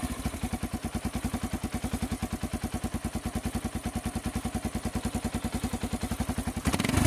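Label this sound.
motorcycle exhaust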